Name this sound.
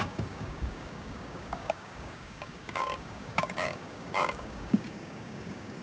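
cookware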